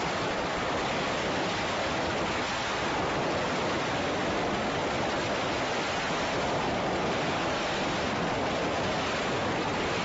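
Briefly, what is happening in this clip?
Long strings of firecrackers going off without pause, the cracks merging into one continuous, very loud din.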